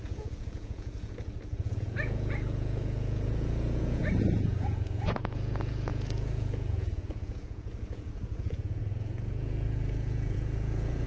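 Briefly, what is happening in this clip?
Small motorcycle engine running steadily under way, heard from the bike itself.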